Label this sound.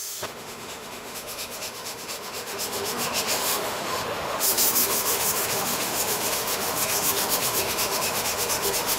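sandpaper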